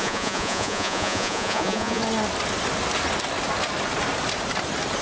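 Tsunami floodwater rushing through the town, a loud steady hiss with faint crackles, and one short call of a person's voice about two seconds in.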